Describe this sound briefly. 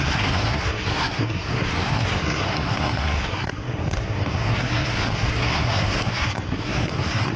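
Aerial fireworks display in full barrage: a continuous run of overlapping bangs and crackles with no real pause.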